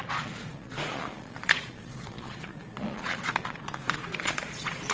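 Clear plastic bag rustling and crinkling as a salmon fillet on a cardboard board is slid into it, in irregular crackly bursts that grow busier in the second half. A low steady hum runs underneath.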